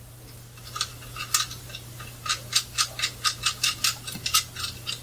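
Small hard clicks from a tripod part being twisted onto the aluminium center column: a few scattered clicks, then about halfway in a regular run of about five clicks a second, like a ratchet or threaded fitting turning.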